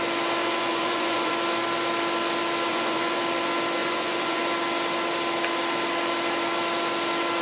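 Small electric fan blowing air through the aluminium fins of a transmission cooler, with a small 12-volt water pump circulating ice water through the tubing: a steady whir of air with a constant low hum.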